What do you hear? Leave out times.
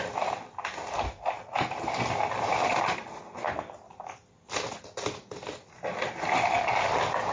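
Cardboard jigsaw puzzle pieces being sifted and slid about by hand on a tray: bursts of rustling and light clicking.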